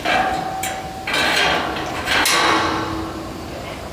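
Steel pipe-panel gate rattling and clanking as the rider works it from the saddle, with a sharp metal clank about two and a half seconds in that rings on for about a second.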